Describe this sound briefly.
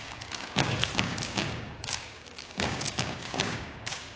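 Step team performing a routine: rhythmic stomps on a hardwood court floor in unison, a dense run of sharp strikes.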